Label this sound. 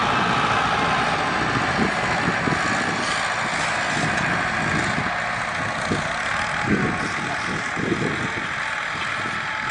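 tractor engine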